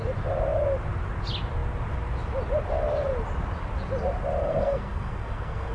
4 Ailsa st
8:00am, the soundscape in my backyard